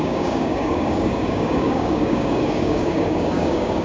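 Steady background chatter of many diners talking at once in a crowded restaurant dining room, with no single voice standing out.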